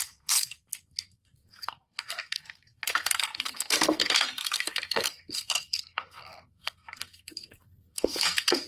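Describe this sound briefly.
Handling noises as an outboard's rectifier regulator and its wiring are worked loose by hand: scattered clicks and rattles.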